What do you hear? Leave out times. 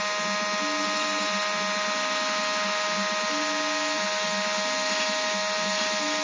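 A small electric motor running steadily with a constant buzzing whine. A faint repeating pattern of short low notes sits underneath it.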